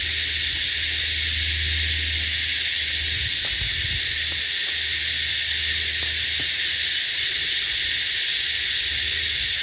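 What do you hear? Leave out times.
Steady, high-pitched, continuous chorus of insects, with a steady low hum underneath.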